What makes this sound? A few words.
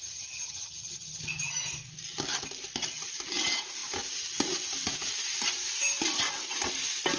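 stirring pot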